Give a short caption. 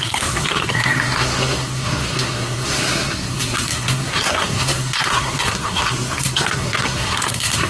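A dog eating food handed to it, with irregular sharp clicks of chewing and crunching.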